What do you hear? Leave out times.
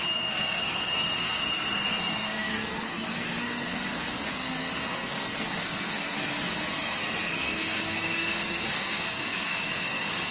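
Gast R7100 regenerative blower.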